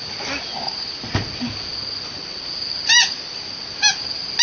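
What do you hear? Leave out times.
An animal calling in a run of about ten short, loud pitched notes.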